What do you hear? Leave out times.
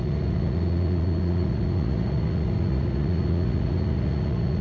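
Single-engine light aircraft's piston engine and propeller running steadily in the climb after takeoff: an even, low drone heard from the cockpit.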